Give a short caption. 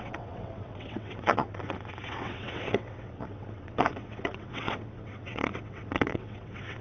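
Handling noise on a police officer's microphone: irregular rustles, clicks and knocks over a steady low hum.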